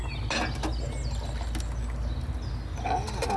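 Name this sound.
coffee pot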